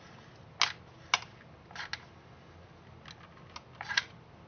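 A handful of short, sharp plastic clicks at irregular intervals from a hot glue gun being worked, its trigger squeezed to feed glue into a gap in a plastic flashlight housing.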